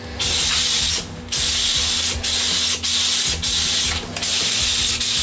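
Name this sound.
spray gun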